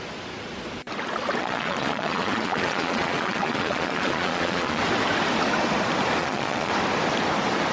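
A small mountain stream running and splashing over rocks, cutting in suddenly about half a second in after a quieter hiss, then steady.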